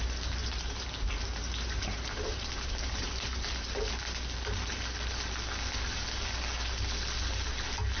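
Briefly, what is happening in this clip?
Pork belly pieces sizzling in a frying pan, a steady hiss, with metal tongs clicking and scraping against the pan in scattered sharp knocks as the pieces are turned.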